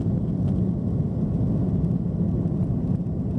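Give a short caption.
Steady low rumble inside the cabin of an Airbus A330-300, its General Electric CF6 engines running at low power while the aircraft is on the ground.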